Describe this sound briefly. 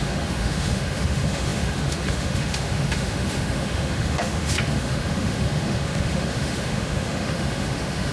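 Steady low rumble of an Airbus A380 cabin while the airliner taxis, engines and cabin air running, with a few short sharp clicks.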